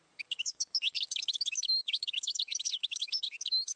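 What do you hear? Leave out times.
European goldfinch singing.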